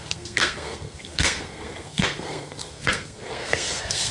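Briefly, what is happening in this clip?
Percussive massage strokes, hands smacking and tapping the bare arm and hand: a quick run of slaps.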